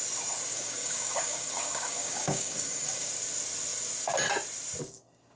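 Kitchen tap running steadily into the sink while dishes are washed, with a light knock and then a louder clatter of dishware, before the water is shut off suddenly about four and a half seconds in.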